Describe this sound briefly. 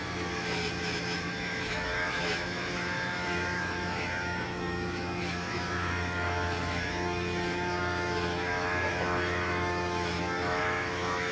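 Electric hair clippers running with a steady buzz as they cut a man's short hair.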